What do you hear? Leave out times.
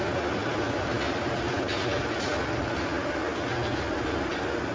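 Chopped onions sizzling in hot oil in a kadhai: a steady, even hiss.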